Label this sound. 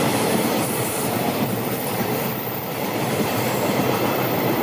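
freight train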